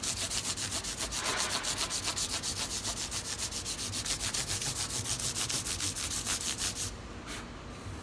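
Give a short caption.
400-grit sandpaper on a sanding block rubbing back and forth in quick, rhythmic strokes along the edge of a guitar fretboard, rounding off the square edges of the fret ends.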